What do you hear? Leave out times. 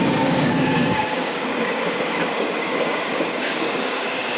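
Seibu 6000 series ten-car electric train passing close, with wheels on rail and the whine of its refurbished traction equipment, whose pitch falls as the train slows.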